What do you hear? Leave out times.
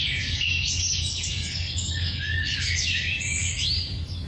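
Early-morning chorus of many songbirds singing at once, overlapping songs and rapid trills, over a steady low hum.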